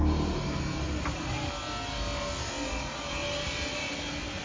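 Screwdriver turning a screw on the DVR main board's chassis mounting, a steady metal rubbing and scraping, a little stronger about three seconds in.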